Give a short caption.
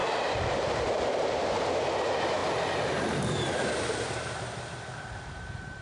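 Class 37 diesel locomotives hauling a test train approach from a distance and pass close by.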